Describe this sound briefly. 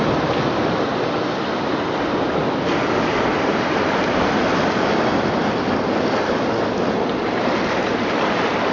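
Recorded ocean surf played through loudspeakers built into a sculpture: a continuous wash of waves that swells and eases gently.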